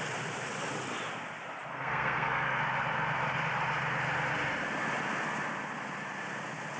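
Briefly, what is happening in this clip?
English Electric Class 50 diesel locomotives, with their 16-cylinder engines, hauling passenger trains past at speed, with engine and wheel-on-rail noise.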